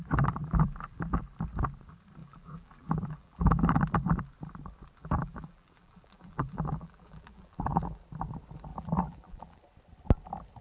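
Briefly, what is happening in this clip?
Underwater handling noise.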